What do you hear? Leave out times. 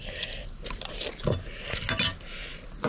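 Eating fried rice from a plate.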